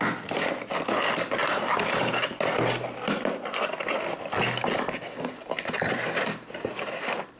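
Cardboard box and its inserts being handled and rummaged through: paper-like rustling and scraping with frequent sharp clicks and taps, dying away near the end.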